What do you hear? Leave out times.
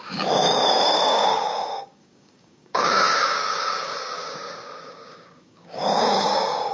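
A person making long, breathy, wheezing mouth sounds in four bursts with short pauses between them; some start suddenly and fade away.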